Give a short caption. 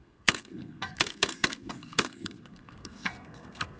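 Catamount Fury II 12-gauge semi-automatic shotgun firing two quick strings of shots.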